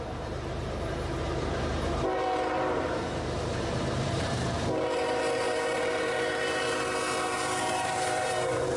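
Diesel freight locomotive horn sounding for a grade crossing: a long blast of a several-note chord starting about two seconds in, then a second, longer blast from about five seconds in. The low rumble of the locomotive's diesel engine comes first and continues under the horn.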